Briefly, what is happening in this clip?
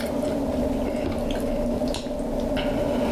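Close-miked eating of seafood: wet chewing, lip smacking and squelching, with scattered short, sharp clicks, over a steady low hum.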